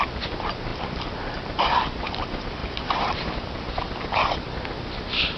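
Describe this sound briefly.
A dog snuffling and huffing as it noses into snow and mouths a sled's tow rope.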